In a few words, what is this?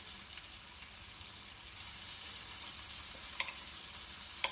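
knife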